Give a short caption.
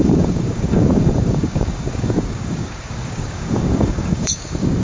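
Wind buffeting the microphone, with one sharp click late on as a golf driver strikes the ball off the tee.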